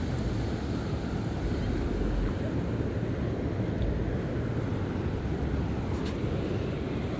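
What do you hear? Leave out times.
Steady wash of ocean surf on a sandy beach, mixed with a low rumble of wind on the microphone.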